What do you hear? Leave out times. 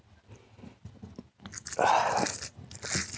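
Close-miked eating of chicken and egg curry with rice.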